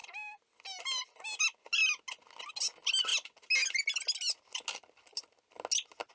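Repeated sharp, high squeaks as the packing tape on a sealed cardboard box is cut and pulled open with a small knife.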